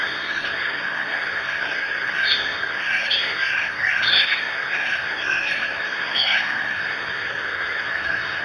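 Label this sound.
bird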